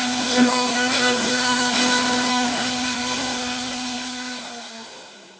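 CNC router spindle running with its bit carving wood: a steady motor hum with overtones over the hiss of cutting. The sound fades away over the last two seconds.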